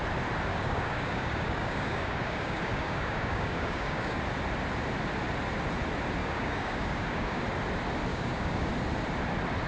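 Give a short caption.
Steady rush of air over the microphone of a tail-mounted camera on a radio-controlled electric airplane in flight: an even hiss and rumble with no clear motor tone.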